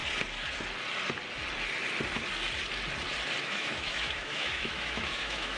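Chicken pieces sizzling in a frying pan while a wooden spatula stirs them, with scattered light knocks and scrapes of the spatula against the pan.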